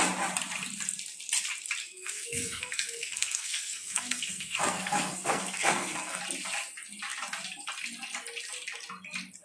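Hot oil sizzling and crackling around chicken leg pieces deep-frying in a kadai, a steady hiss with many small pops.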